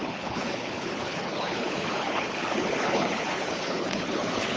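Shallow floodwater sloshing and splashing in a steady rush, a little louder over the last couple of seconds.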